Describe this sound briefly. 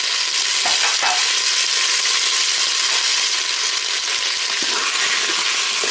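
Raw chicken pieces sizzling in hot olive oil in a Cookeo multicooker's bowl set to browning.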